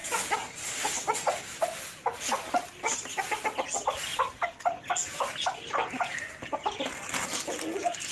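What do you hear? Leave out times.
A flock of domestic chickens, hens and roosters, clucking and calling.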